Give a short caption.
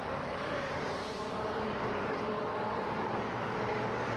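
Steady city street traffic noise: buses and cars running past, with engine hums rising and fading as vehicles go by.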